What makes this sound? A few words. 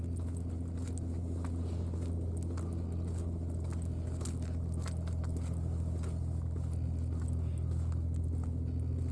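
footsteps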